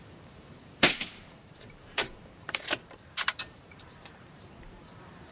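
A single shot from a Rossi 8122 .22 rimfire rifle firing Aguila subsonic ammunition through a SAK sound moderator: one short, dry crack about a second in. A series of lighter clicks follows over the next three seconds.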